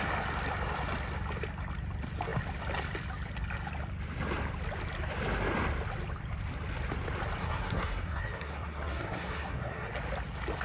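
Wind rumbling on the microphone over water sloshing and splashing from Asian elephants moving about in a pool, swelling louder near the start and again about five and a half seconds in.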